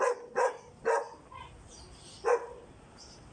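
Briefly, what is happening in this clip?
A dog barking, about seven single barks at uneven intervals.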